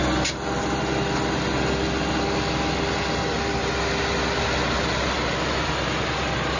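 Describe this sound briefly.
Self-propelled flax puller's engine running steadily as it pulls flax.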